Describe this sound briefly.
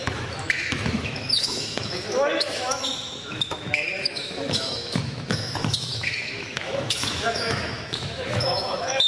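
Live basketball game sound in a gym: the ball bouncing on the hardwood floor, sneakers squeaking, and players' indistinct shouts and calls.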